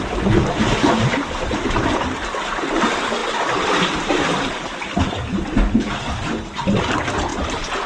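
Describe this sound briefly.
Sea water splashing and lapping steadily around a small fishing boat.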